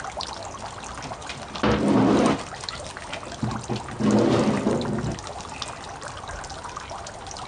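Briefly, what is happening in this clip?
Steady trickling of water, with a few knocks and bumps now and then.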